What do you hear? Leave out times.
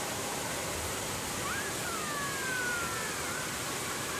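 Steady hiss of splashing water from a pool's spray fountain.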